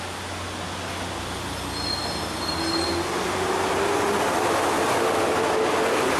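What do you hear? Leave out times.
A large vehicle approaching: a rushing noise that grows steadily louder.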